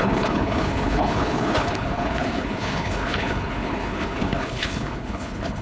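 Ricoh Aficio SP C430DN colour laser printer running as it finishes printing its colour demo page: a steady whir with faint tones, quieting near the end. Several sharp clicks fall through it, and the printed sheets rustle as they are picked up.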